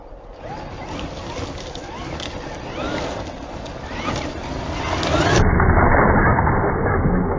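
Traxxas X-Maxx RC monster truck driving on sand and gravel, its brushless electric motor whining up and down in pitch with the throttle. It gets louder about five and a half seconds in as it comes close, with the tyres churning gravel.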